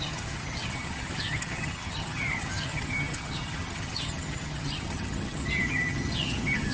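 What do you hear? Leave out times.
Steady rain patter under birds chirping at intervals, short quick calls throughout.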